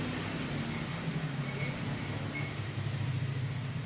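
Refrigerant vacuum pump running with a steady low hum, evacuating a new split air conditioner's refrigerant lines through the gauge hose before the R32 refrigerant is let in.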